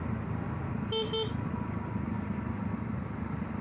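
A vehicle horn gives two quick high beeps about a second in, over the steady engine and wind noise of a motorcycle on the move.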